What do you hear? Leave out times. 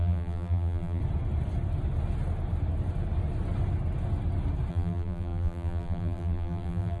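Semi truck's diesel engine and road noise inside the cab at highway speed: a steady, loud low drone with a few steady tones above it.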